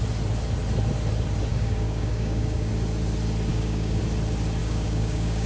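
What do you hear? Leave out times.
A motor vehicle driving along a paved lane, heard from on board.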